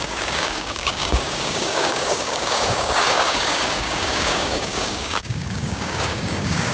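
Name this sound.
skis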